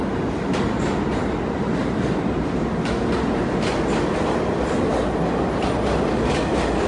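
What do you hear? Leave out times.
R46 subway train pulling out of the station and gathering speed, with a steady rumble of motors and wheels.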